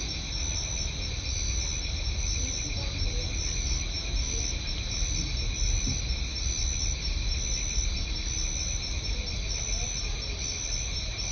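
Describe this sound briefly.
Chorus of insects trilling steadily, several high-pitched songs overlapping at different pitches, one of them pulsing in an even rhythm.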